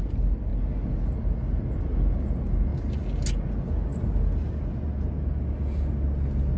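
Steady low rumble of a car's engine and tyres on the road, heard from inside the cabin while driving, with one short sharp click about three and a half seconds in.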